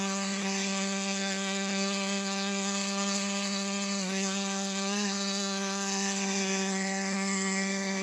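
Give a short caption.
Traxxas TRX 3.3 nitro two-stroke glow engine being cranked in several short bursts.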